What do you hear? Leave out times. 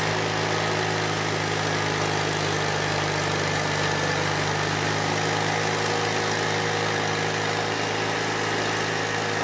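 Mighty Mite band sawmill's engine running steadily under load as the band blade cuts lengthwise through an Alaska yellow cedar cant, the saw head feeding slowly along the log.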